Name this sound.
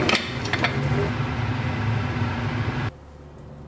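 boiling water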